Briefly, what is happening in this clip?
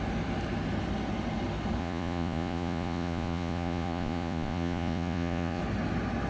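Steady mechanical hum with a few faint held tones.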